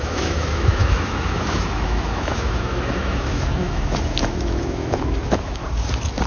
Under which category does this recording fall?
Sound effects > Natural elements and explosions